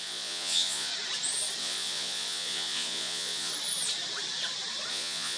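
Baby macaque squealing: two long, very high, thin squeals that rise and then fall, over a steady background hiss.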